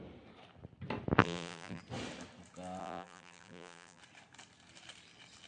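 Plastic courier mailer bag crinkling and tearing as it is pulled open by hand, with a sharp rip about a second in.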